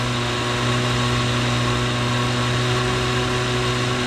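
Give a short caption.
Radio-controlled T-28 model plane's motor and propeller running in flight, heard from a camera mounted on the plane: a loud, steady drone that shifts slightly in pitch now and then.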